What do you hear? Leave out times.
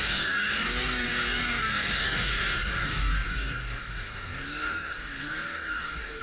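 Ski-Doo Expedition Sport's 550F fan-cooled two-stroke twin engine running as the snowmobile is ridden, its pitch rising and falling again and again with the throttle.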